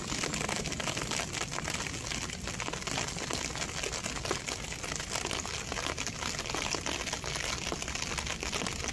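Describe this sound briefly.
Steady rain falling, a dense patter of drops ticking on a surface.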